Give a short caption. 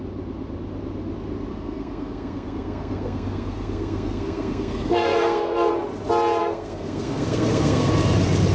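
A freight train led by a GE C40-9W diesel locomotive, its engine rumble growing louder as it approaches.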